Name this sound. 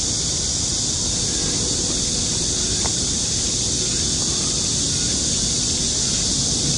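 insects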